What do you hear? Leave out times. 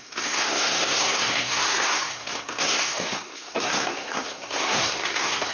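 Gift-wrapping paper crinkling and tearing in uneven rustling surges as a present is unwrapped by hand.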